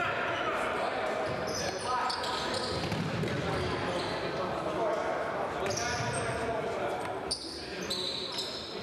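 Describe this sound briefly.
Futsal match play in a sports hall: players calling out to one another over the thuds of the ball being kicked and bouncing on the hard court floor, with the room's echo.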